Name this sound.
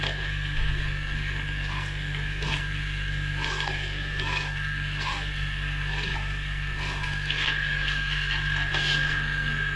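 dog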